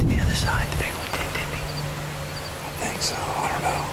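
Hushed whispering, with a low rumble on the microphone in the first second.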